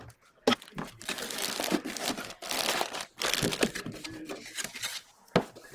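Clear plastic bag crinkling and rustling as a jersey inside it is handled, with a few sharp knocks in between.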